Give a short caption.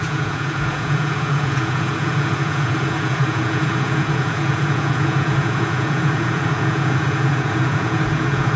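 Glass electric kettle heating water.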